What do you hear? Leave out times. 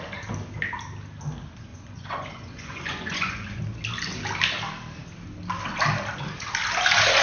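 Bathwater splashing and sloshing in a full bathtub as a clothed person moves around in it, in irregular bursts.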